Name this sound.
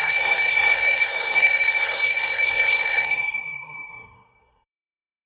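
bell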